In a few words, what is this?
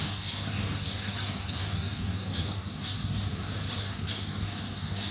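hum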